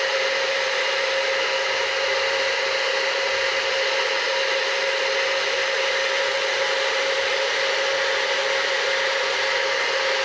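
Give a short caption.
UNIKARA ionic hair dryer with a diffuser attachment running steadily on the hot setting: a constant whine over the rush of air.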